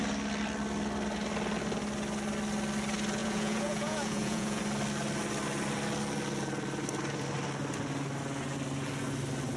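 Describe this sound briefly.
Steady motor drone from the vehicles accompanying a passing bicycle race.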